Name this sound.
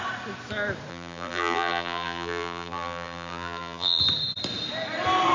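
volleyball game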